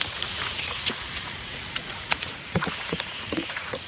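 Snow and ice crunching and crackling as a gloved hand pushes a ridge of it along a metal handrail, in scattered small crackles over a steady hiss.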